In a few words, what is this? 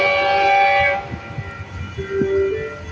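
train horn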